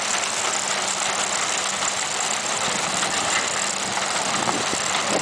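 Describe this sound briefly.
Massey Ferguson 35 tractor engine running steadily as it pulls a reaper-binder through wheat, with the binder's cutter bar and mechanism clattering continuously.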